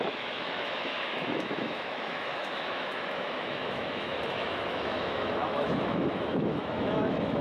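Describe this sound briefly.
Jet engines of a narrow-body twin-jet airliner at takeoff power, a steady rushing noise as it rolls down the runway and lifts off.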